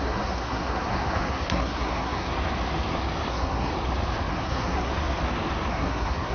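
Wind buffeting the microphone, a steady low rumbling rush, with one sharp click about one and a half seconds in.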